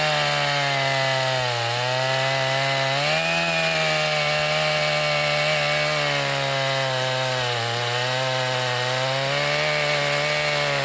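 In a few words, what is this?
chainsaw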